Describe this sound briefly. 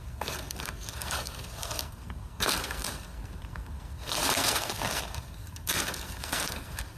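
Dry palm fronds rustling and crackling as they are dragged and lifted by hand, in several loud bursts.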